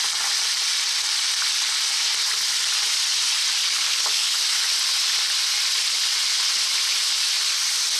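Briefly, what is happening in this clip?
Raw pork rib pieces frying in hot cooking oil in a nonstick wok: a loud, steady sizzle that sets in suddenly as the meat drops into the oil. A spatula stirs the pieces now and then, with a few faint ticks.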